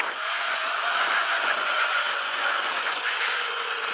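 Sur-Ron Light Bee electric dirt bike's KO Moto Factory Spec motor whining under way, its pitch slowly falling, over a steady rushing noise.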